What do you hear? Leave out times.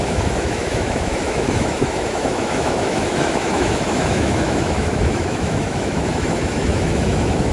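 Sea surf washing over and breaking against rocks, a steady rush of water noise.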